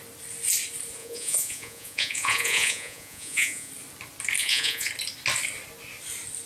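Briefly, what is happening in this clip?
Grated cassava being wrung by hand in a cloth over a basin, its liquid dripping and trickling into the water in irregular spurts as the juice is pressed out.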